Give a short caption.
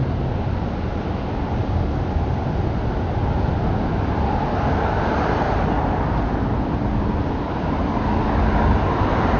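Road traffic on a street.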